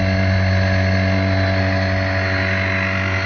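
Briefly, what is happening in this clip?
A small electric ducted fan running steadily at low speed: an even hum with a thin, steady high whine over it.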